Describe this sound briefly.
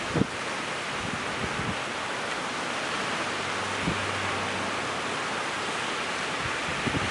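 Tropical-storm wind and surf breaking on the shore, a steady loud rush. Brief low thumps of wind buffeting the microphone come now and then.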